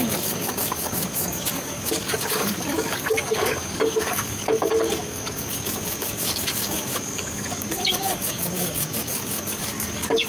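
Hens clucking, a run of short calls in the middle, with a single sharp tap near the end.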